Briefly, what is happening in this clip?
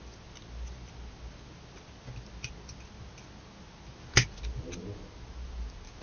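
Small metallic clicks and taps of needle-nose pliers gripping and bending thin steel wire, scattered and quiet.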